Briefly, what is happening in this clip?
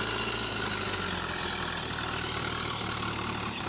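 JCB 3DX backhoe loader's diesel engine running steadily as it works a sand pile and carries a loaded front bucket.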